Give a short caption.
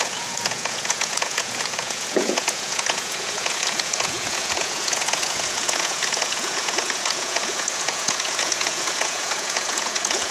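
Heavy rain falling and pattering on surfaces: a steady hiss full of tiny drop ticks.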